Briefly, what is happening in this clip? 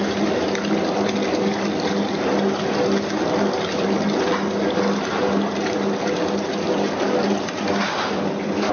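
Water from a hose pouring steadily into a steel pot of frozen fish pieces, splashing and churning as the pot fills, with a steady hum underneath.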